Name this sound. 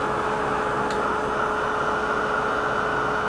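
heat gun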